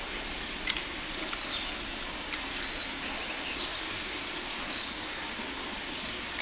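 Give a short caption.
Steady background hiss with scattered light clicks of plastic toy parts being picked up and set down.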